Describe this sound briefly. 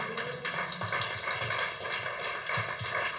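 Audience applauding, many hands clapping.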